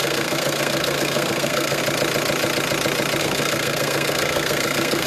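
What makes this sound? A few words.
car engine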